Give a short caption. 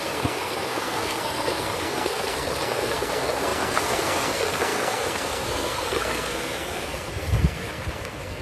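Water running and trickling over rocks in a small artificial waterfall and shallow stream. The sound grows steadily louder for most of the time.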